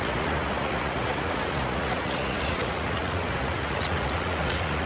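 Steady wind and lake-side noise on the microphone with a low hum underneath, and a few faint splashes near the end as a hooked bass is grabbed by the lip at the boat's side.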